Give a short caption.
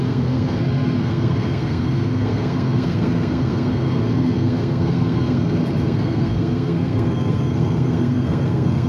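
Turboprop airliner engines and propellers heard from inside the cabin: a steady low drone with a humming tone.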